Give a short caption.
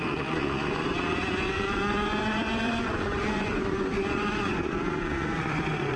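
Racing kart engine at full race pace, loud and continuous. Its pitch climbs in long rising sweeps several times under acceleration and falls back between them as the driver lifts and brakes.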